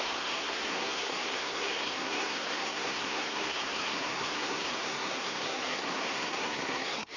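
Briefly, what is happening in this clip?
Plarail toy trains running: the small battery motors and gearboxes whir steadily while the wheels rattle along the blue plastic track.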